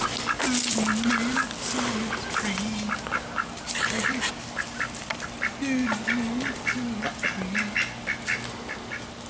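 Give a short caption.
Pekin ducks dabbling and rooting with their bills in loose soil and leaf litter, a scatter of rustles and clicks.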